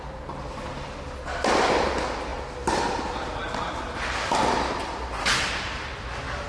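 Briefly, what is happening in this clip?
Tennis ball bouncing on a clay court and struck by racket strings: about a dozen sharp knocks at irregular intervals, each with a short echo from a large indoor hall.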